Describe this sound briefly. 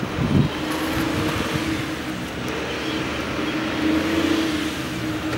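The electric motor of a portable wheelchair/scooter lifting platform hums steadily in three long stretches with short breaks between them.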